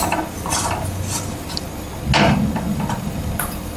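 A few light clicks of metal screws and a screwdriver being handled against a steel computer case and motherboard, with one sharper click a little over two seconds in.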